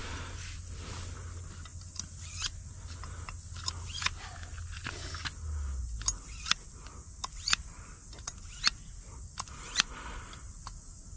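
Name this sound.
clicks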